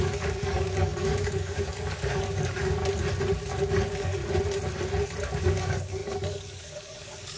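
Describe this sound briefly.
Tap water pouring and splashing into a plastic mesh colander while jackfruit seeds are rubbed against the mesh by hand to scrub off their skins.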